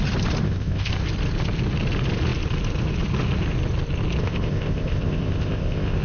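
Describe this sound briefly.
Steady wind rumble on a GoPro Hero 8's microphone during a ride on a Kona Hei Hei cross-country mountain bike, with the tyres rolling over a dirt track covered in dry fallen leaves.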